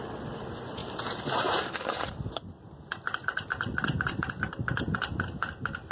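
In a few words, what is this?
pedestrian signal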